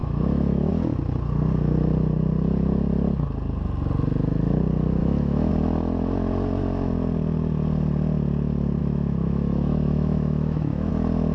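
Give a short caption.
KTM 500 EXC enduro bike's single-cylinder four-stroke engine running under way, revs repeatedly dropping off and picking up again with the throttle.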